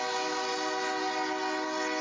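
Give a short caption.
Union Pacific diesel locomotive horn sounding a chord: a short blast.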